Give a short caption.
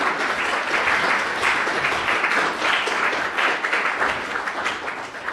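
Audience applauding.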